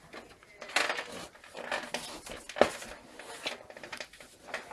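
Hands handling an old desktop computer's sheet-metal case, making irregular metallic clicks and clatter, the sharpest almost three seconds in.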